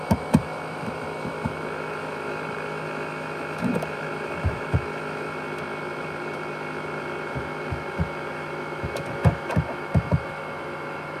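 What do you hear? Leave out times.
ASUS X543UA laptop's cooling fan running with a steady whine of several tones, with irregular short clicks and knocks heard over it.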